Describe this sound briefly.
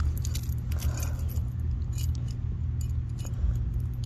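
Swing chain links and a steel screw-lock carabiner clinking and jangling as they are handled, in scattered metallic clicks throughout, over a steady low hum.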